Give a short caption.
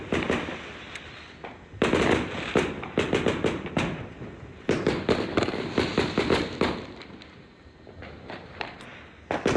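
Many fireworks going off at once: dense, rapid, overlapping bangs and crackles that come in several waves, with short quieter lulls between them.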